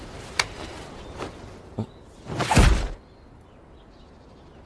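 A few light taps, then a loud whoosh that swells and dies away about two and a half to three seconds in, with a low thud under it.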